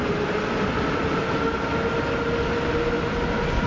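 Electric pontoon boat motor running under way: a steady whine that creeps slightly up in pitch, over a rumble of wind and water.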